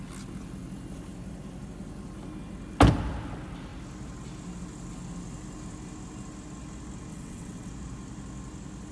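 Audi RS7 performance's twin-turbo V8 idling steadily through its Akrapovic titanium exhaust, with the driver's door slammed shut about three seconds in, the loudest sound.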